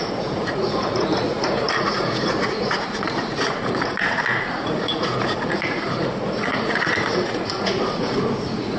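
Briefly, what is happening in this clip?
Small hand tools and wires being handled on a workbench.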